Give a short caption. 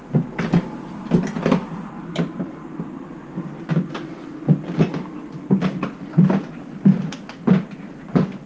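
Footsteps climbing wooden stairs and onto a board floor.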